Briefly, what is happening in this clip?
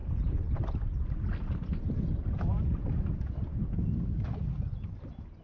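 Wind buffeting the microphone and water lapping against a fishing boat's hull.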